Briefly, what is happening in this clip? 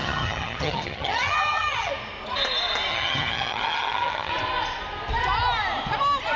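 Indoor volleyball play: sharp thuds of the ball being passed, set and hit, with players shouting and calling to each other, all echoing around the gymnasium.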